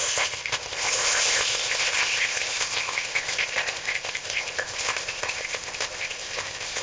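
Pork-and-prawn meatballs shallow-frying in hot oil in a wok over medium heat: a steady sizzle full of small crackles and pops as the meatballs are turned over to brown the other side. The sizzle swells for about a second shortly after the start, and one sharper pop stands out a little before the middle.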